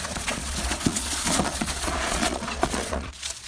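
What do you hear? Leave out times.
Plastic bubble wrap crinkling and rustling as it is pulled off a headlight unit.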